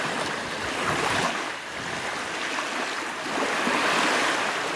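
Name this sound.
water splashing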